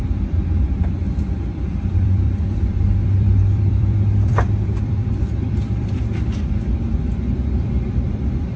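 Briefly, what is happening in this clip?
Inside the cabin of a taxiing Boeing 737-800.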